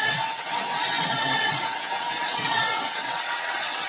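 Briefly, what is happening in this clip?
Electric drill mounted in a homemade wooden drill stand, running while it bores into a pine block, its motor tone wavering under load.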